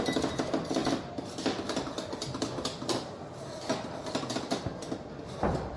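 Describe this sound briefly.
Two metal spatulas rapidly chopping and tapping on a stainless-steel cold plate, mashing Oreo pieces into rolled ice cream.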